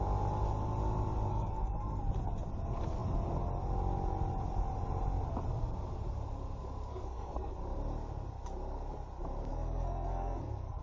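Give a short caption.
Kymco Agility 50 scooter's small single-cylinder engine running under load, its pitch rising and falling again and again as the throttle opens and closes on a rough woodland trail, over a heavy low rumble.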